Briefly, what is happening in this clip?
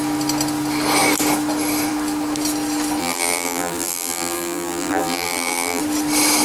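Spring wire rasping as it is drawn off a guide on the toolpost and wound onto a mandrel in a lathe chuck turned by hand, forming an exhaust valve spring.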